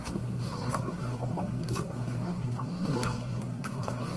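A person chewing a mouthful of soft green tea pastry cake, with faint wet mouth clicks at irregular intervals over a steady low hum.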